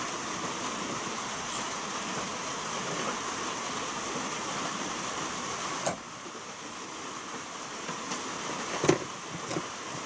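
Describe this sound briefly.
Occasional sharp plastic clicks as a car's roof grab handle and its trim covers are pressed back into place, over a steady hiss.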